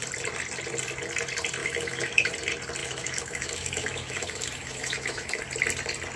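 Steady background hiss with a faint low hum and scattered light crackles.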